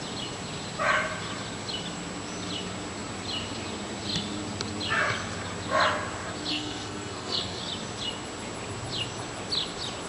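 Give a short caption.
A dog barking.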